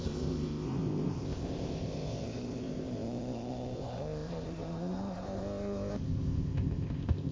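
Kawasaki ZX6R sportbike's inline-four engine pulling under way, its note climbing slowly and steadily in pitch for about six seconds, then breaking off abruptly into a rougher, lower sound.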